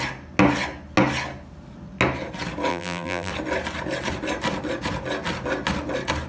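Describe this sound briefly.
Chef's knife cutting a tomato on a bamboo cutting board.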